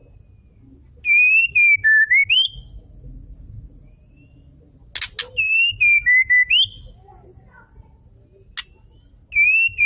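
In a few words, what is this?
songbird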